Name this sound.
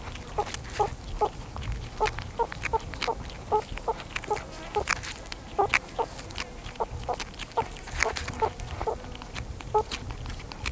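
meerkat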